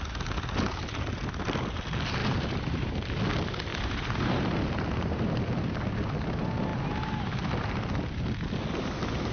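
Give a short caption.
Loud, steady wind rush buffeting the camera microphone during a tandem skydive freefall.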